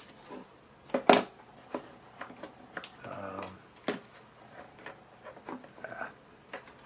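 Scattered clicks and taps of a plastic tweezer multimeter and a coin cell being handled on a cutting mat, the sharpest click a little under one and a half seconds in.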